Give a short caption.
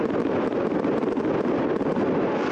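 Fireworks display: a dense, continuous barrage of shells bursting in overlapping bangs.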